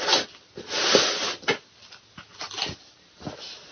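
Gift-wrapping paper crinkling and rustling faintly in several short bursts as a small wrapped gift is unwrapped by hand.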